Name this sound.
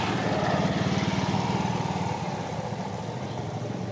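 engine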